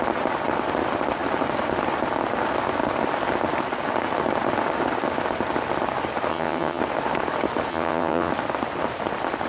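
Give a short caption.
Heavy tropical rain falling steadily on a tarp shelter, a tent and the surrounding foliage: a dense, even hiss of many drops without a break.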